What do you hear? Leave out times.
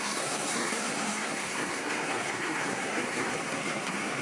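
Core-filled corn puff snack processing line running: a steady, loud machinery din of hiss and hum, with a few faint steady whining tones in it.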